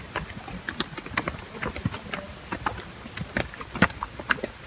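Footsteps in sandals on a slippery, rocky downhill trail: irregular clicks and knocks, several a second.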